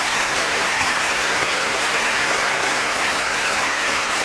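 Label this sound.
applause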